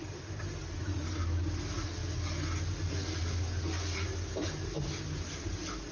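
Semolina frying in ghee in a pan over a low flame, a steady soft sizzle as it is stirred, with a spoon knocking against the pan twice near the end. A low steady hum runs underneath.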